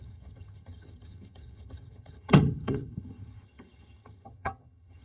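Handling noise as a drain-down hose is fitted to a boiler's drain point: rustling and small clicks, one loud thunk nearly two and a half seconds in with a brief ring, then a few sharp clicks.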